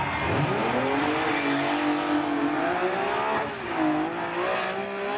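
Two drag-racing cars launching off the start line together, engines revving up hard about half a second in and pulling away at full throttle. The pitch drops sharply at a gear change about three and a half seconds in, then climbs again.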